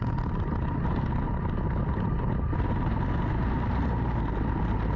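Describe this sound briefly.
Quarter midget race car's small single-cylinder four-stroke engine running close to the microphone, a steady drone with a constant whine on top.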